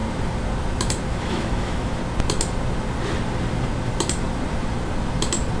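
Computer mouse button clicking: four sharp clicks a second or more apart, over a faint low hum.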